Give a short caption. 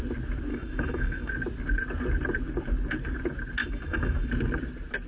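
Wind buffeting the microphone aboard a small sailboat moving slowly through the water, a gusting rumble with scattered short knocks and clicks from the boat's gear.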